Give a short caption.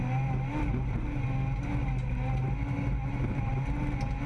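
Renault Clio 2 Super1600 rallycross car's 1.6-litre four-cylinder engine at race pace, heard from inside the cabin, revs climbing and dropping repeatedly through gear changes and corners.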